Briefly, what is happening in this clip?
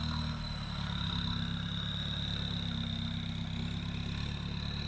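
Mahindra Roxor's turbo-diesel four-cylinder engine running steadily at low revs while driving off-road.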